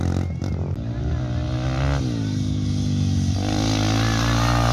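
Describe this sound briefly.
Dirt bike engines accelerating hard, the pitch climbing as the throttle is opened, heard in several short takes that cut abruptly one into the next.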